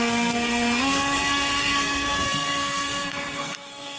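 Water-cooled electric motor of an FT009 RC speedboat running at speed, a steady whine that steps up in pitch about a second in and gets quieter near the end.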